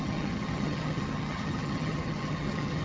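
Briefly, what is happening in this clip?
Vehicle engine running steadily at low speed, with a faint whine that slowly sags and rises in pitch.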